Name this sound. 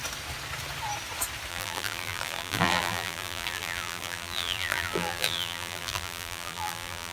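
rustling leaves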